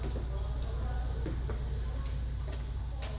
In the dock, In the visitor center, Waiting for a boat
福建省, Mainland - Taiwan Border, 4 November 2014, 12:35